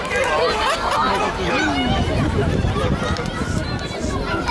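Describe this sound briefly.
Many overlapping voices of spectators and players calling and chattering at once, with no single speaker standing out.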